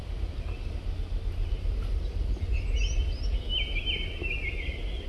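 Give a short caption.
Woodland ambience: several small birds chirping and singing in short phrases, scattered throughout, over a steady low rumble.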